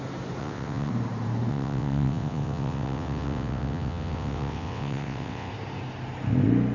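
Passenger cars creeping past one after another at close range in a slow line of traffic. Their engines make a steady low hum, with tyre and road noise underneath.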